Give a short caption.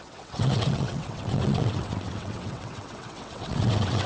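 A four-metre kolecer, a Sundanese wooden wind propeller on a tall pole, spinning in the wind with a deep, engine-like drone that is meant to sound like thunder.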